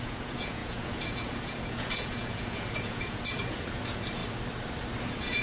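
A few light metallic clinks and taps from a bolt and a screw thread pitch gauge being picked up and handled on the bench, the sharpest about halfway through.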